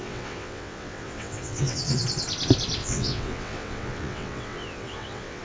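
A small bird singing one fast trill that falls in pitch, starting about a second in and ending in a short flourish. A single sharp knock about halfway through, over faint handling rustle.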